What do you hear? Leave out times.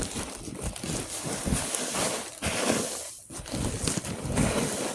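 Threshed black beans with dry crumbled leaves and pod chaff being scooped and stirred by hand on woven plastic sacking: a dry crunching rustle that comes and goes in irregular handfuls.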